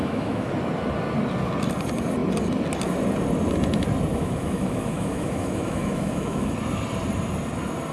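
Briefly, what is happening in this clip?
Twin-engine Boeing 767-200 jet climbing away after takeoff.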